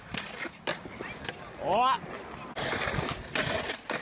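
Skateboard on concrete: sharp clacks of the board and trucks striking a concrete ledge and the ground in the first second as the skater gets onto the ledge, then a stretch of wheels rolling on concrete with two more clacks near the end.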